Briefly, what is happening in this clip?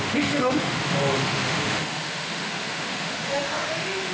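Steady rush of water in fish-farm tanks.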